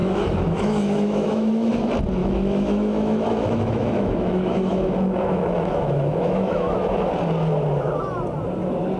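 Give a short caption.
Rally car engines revving and changing gear as they drive past. First is an Audi Quattro with its turbocharged five-cylinder, its pitch rising and falling with each gear.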